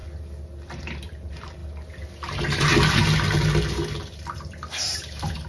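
Soaked sponge squeezed by hand in a basin of sudsy rinse water. Soft squishes come first, then a loud rush of water streams out for about two seconds from midway, and a short splash follows near the end.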